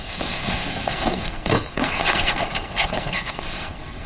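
Hands handling a cardboard phone box with the phone in its tray: rustling and light knocks, with two sharp clicks close together about two seconds in.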